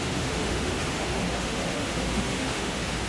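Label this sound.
background noise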